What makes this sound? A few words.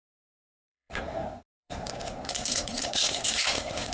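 foil wrapper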